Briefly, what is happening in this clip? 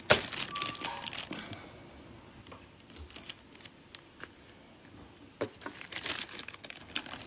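Handling noise from a hand rubbing and tapping on the phone near its microphone.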